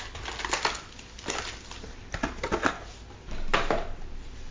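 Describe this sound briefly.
Foil wrappers of 2020 Panini Chronicles Baseball card packs crinkling and tearing as they are handled and ripped open by hand, in irregular crackly bursts with short pauses between.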